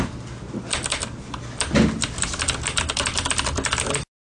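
Computer keyboard typing: a quick run of clicky keystrokes, getting denser about two seconds in, that cuts off suddenly just past four seconds.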